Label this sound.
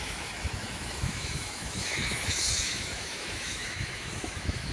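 street traffic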